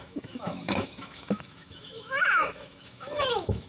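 Hands handling and picking apart a dried-out succulent, giving a sharp click about a second in and a few small ticks. A short high-pitched call sounds around the middle.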